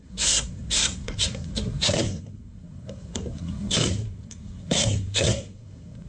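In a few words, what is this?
cordless drill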